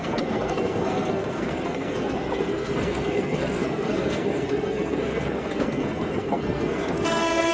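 Engine and road noise of a moving Uttarakhand Roadways bus, heard from inside, with a single-note horn sounding briefly at the start and again in a longer blast near the end.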